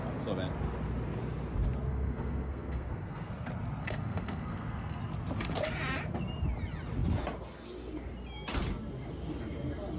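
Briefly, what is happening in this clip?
Steady outdoor traffic rumble with a few sharp handling knocks.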